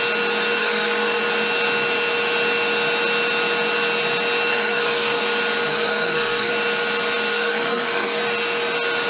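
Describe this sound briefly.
LowRider CNC v3 cutting MDF with a trim router running a single-flute upcut bit at its lowest dial speed: a steady whine over a hiss of cutting noise.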